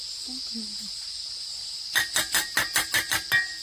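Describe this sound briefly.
Steel bricklaying trowel tapping and knocking hollow clay bricks to bed them into wet mortar, in quick runs of sharp clicks with pauses between. Crickets chirr steadily behind.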